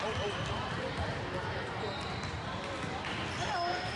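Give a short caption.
Youth basketball game in a gym: a basketball bouncing on the court and players' shoes on the floor, under spectators' voices and shouts that echo in the hall.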